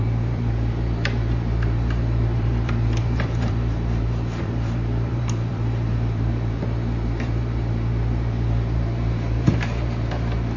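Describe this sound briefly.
A steady low hum runs under scattered faint clicks and light taps.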